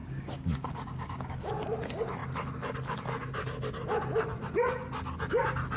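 Rottweiler digging into soil with its nose and paws, panting with short high whines between breaths, over faint scratching of dirt; the sharpest whines come near the end.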